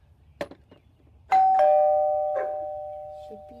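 Electric doorbell chime sounding ding-dong: a higher note, then a lower one just after, both ringing on and fading slowly. A short click comes about a second before the chime.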